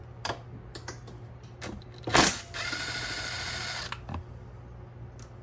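A few light clicks and a knock, then a DeWalt cordless driver runs for about a second and a half, spinning a 10 mm bolt out of the plastic radiator shroud.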